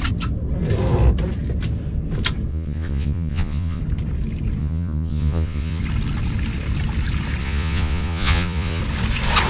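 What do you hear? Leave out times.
Cast net hauled in and emptied onto a fiberglass boat deck: water pouring and dripping off the net, scattered knocks and clicks, and baitfish flapping on the deck, over a steady low rumble.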